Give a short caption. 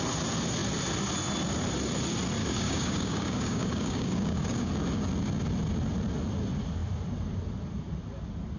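Airbus A320-232's two IAE V2500 turbofan engines at takeoff power during the takeoff roll.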